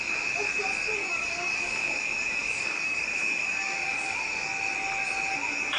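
Crickets trilling steadily at one high pitch, with a single click near the end.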